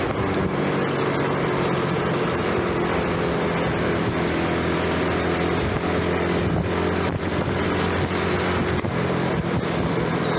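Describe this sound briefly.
Yamaha underbone motorcycle's single-cylinder four-stroke engine running steadily while riding, its pitch drifting slowly down and back up with engine speed, over a steady hiss.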